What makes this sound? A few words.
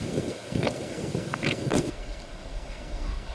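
bird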